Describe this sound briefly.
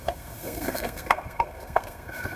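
Metal tools and car parts being handled, with a string of sharp clinks and knocks.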